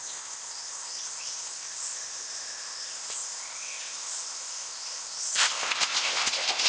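Forest ambience with a steady high insect drone and scattered bird chirps. About five and a half seconds in, it gives way to loud crackling and snapping of dry sticks and leaves being handled on the forest floor.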